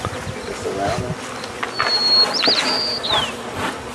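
Honey bees buzzing around an open hive during the installation of a new colony, a steady low hum. About halfway through comes a brief high whistle that wavers and ends in a falling glide.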